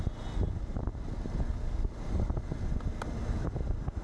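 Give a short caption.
Road traffic noise with heavy wind rumble on the microphone, a steady low roar.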